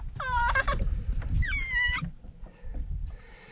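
A child's high-pitched squeals, three short ones in the first two seconds, each gliding down in pitch, over a low rumble of wind on the microphone.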